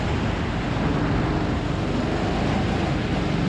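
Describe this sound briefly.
Go-kart engine running hard from the driver's seat, its pitch rising and falling as the kart accelerates down the straights and slows for the corners.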